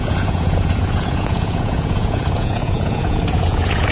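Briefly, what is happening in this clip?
A pair of oxen and a wooden plough sloshing through a flooded paddy field.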